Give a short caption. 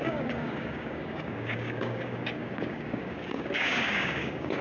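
Tennis ball being hit back and forth in a rally on a clay court.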